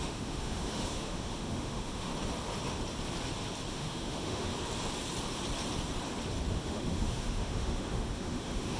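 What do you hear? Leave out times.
Pacific Ocean surf washing through a channel among basalt rocks: a steady rush of breaking waves and churning foam.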